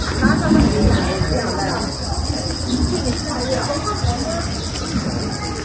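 Cicadas in the trees droning steadily, a high, fast-pulsing buzz, over a low background rumble of the street.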